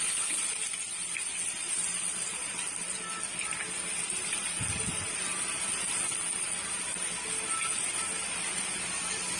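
Boondi, drops of gram-flour batter, deep-frying in hot oil in a pan: a steady sizzle with a few light crackles.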